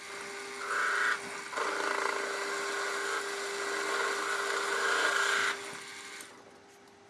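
Small metal lathe running while its tool cuts a thread run-out groove into a threaded stud, with a scraping cutting noise in several spells. The cutting stops about five and a half seconds in, and the lathe goes quiet about a second later.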